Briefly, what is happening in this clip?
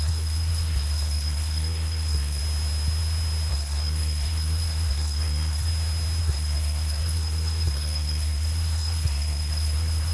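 Cessna's engine and propeller drone, heard as a steady deep hum with faint irregular ticks and a thin high whine above it.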